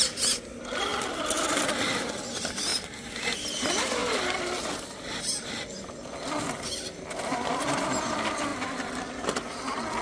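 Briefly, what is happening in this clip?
Electric motor and gearbox of an RC rock crawler whining, rising and falling in pitch with the throttle, with scattered clicks and scrapes as it crawls over stones and rubble.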